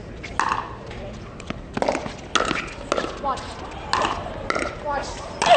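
Pickleball paddles striking a plastic pickleball in a rally: about seven sharp pops, spaced irregularly half a second to a second apart.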